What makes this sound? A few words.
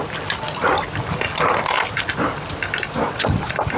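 crunching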